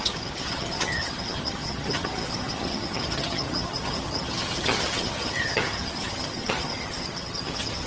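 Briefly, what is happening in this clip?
Forest ambience: a steady, high, pulsing insect drone with scattered short, downward-sliding bird chirps.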